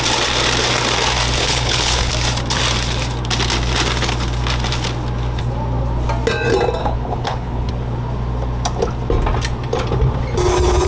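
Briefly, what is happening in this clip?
Baking prep in a kitchen: scraping, rustling and scattered clinks and knocks of utensils and pans over a steady low machine hum.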